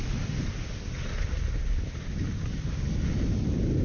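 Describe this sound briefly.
Wind rushing over a GoPro HERO5 Black's microphone as a skier runs downhill, with the skis sliding on the snow.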